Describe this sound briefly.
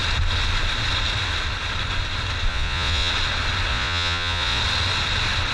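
Honda XR600 enduro motorcycle's single-cylinder four-stroke engine running steadily on the move, a continuous low rumble.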